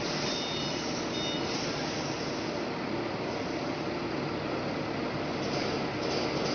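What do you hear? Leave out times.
Steady, loud running noise of a forklift feeding charge into an open melting furnace.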